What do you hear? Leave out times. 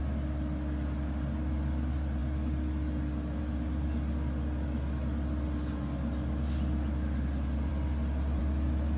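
An FMWORLD crawler rice combine harvester's diesel engine running steadily under way, a deep, even hum with a few faint light ticks.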